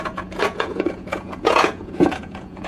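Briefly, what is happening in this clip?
Aluminium mess tin being worked down onto the mouth of another aluminium cooker, metal scraping and clicking against metal in short irregular bursts as it is pressed into a very tight fit.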